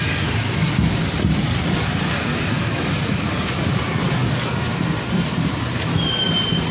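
Street traffic: a pickup truck driving slowly past close by, with a steady engine and road rumble. A short high whistle tone sounds about six and a half seconds in.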